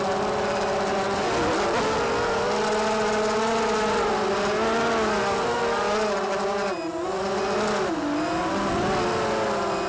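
Brushless motors and propellers of a Blackout Mini H FPV quadcopter whining, picked up by the onboard camera; the pitch rises and falls with the throttle, dips sharply about seven seconds in as the throttle is chopped, then climbs again.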